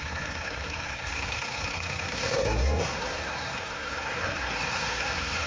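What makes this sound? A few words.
car engine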